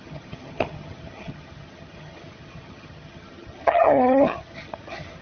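A dog gives one drawn-out bark about three and a half seconds in, falling in pitch, after a single sharp click about half a second in.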